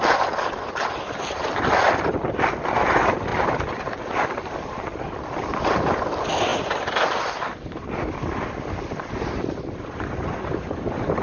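Wind rushing over the microphone at downhill speed, mixed with the hiss and scrape of edges sliding and carving on packed, groomed snow. The scraping comes in uneven surges as the turns bite.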